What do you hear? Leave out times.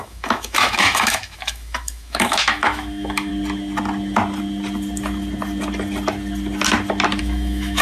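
Clicks and knocks of a screwdriver and hard plastic housing parts as screws are taken out of a vacuum cleaner's casing.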